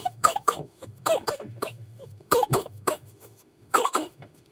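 A boy coughing repeatedly, short harsh coughs in quick groups of two or three, set off by the Takis seasoning powder he has licked off his fingers.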